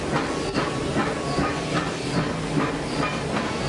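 Narrow-gauge steam locomotive running, heard from its cab: a steady steam hiss under a regular beat of about two and a half strokes a second.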